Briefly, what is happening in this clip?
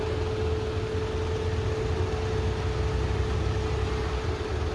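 Off-road vehicle engine running steadily while creeping along at low speed, a constant low drone with a steady whine over it.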